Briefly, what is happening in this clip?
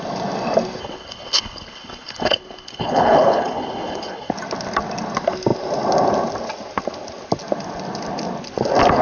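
Scuba diver breathing through a regulator underwater.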